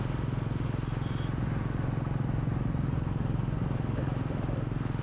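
Royal Enfield motorcycle's engine running steadily under way, heard close up from the moving bike with a steady rush of wind and road noise.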